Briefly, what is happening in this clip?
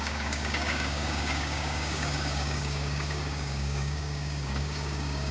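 Komatsu D20P bulldozer's diesel engine running steadily.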